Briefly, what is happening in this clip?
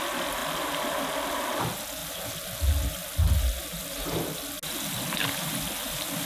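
Sweet potato balls deep-frying in hot oil: a steady bubbling sizzle, with occasional light taps as a silicone spatula stirs them.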